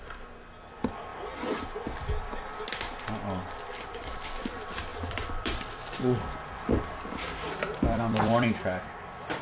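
Plastic shrink wrap crinkling and tearing as it is peeled off a cardboard trading-card box, with scattered sharp taps and knocks of the box against the table.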